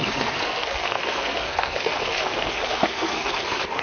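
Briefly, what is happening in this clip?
Running river water rushing steadily, with a Labrador paddling and splashing in it close by.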